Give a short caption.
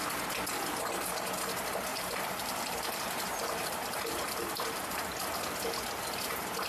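Steady rain falling.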